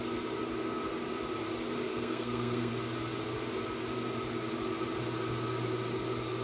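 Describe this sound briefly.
Single-disc rotary floor machine working a bare hardwood floor, with a wet/dry vacuum pulling the dust through its hose.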